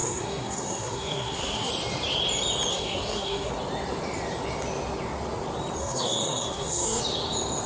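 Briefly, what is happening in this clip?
Forest ambience: many small birds chirping and singing quick trills over a steady background hiss.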